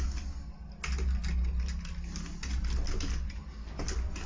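Computer keyboard typing: a run of quick key clicks over a steady low hum.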